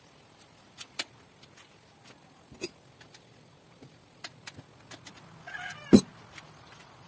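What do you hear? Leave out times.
Scattered clicks and knocks of BMX bike parts and tools being handled during hand assembly.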